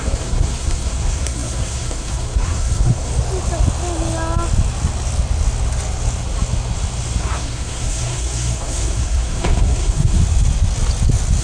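Wind buffeting the phone's microphone as a low, gusting rumble, with faint voices now and then.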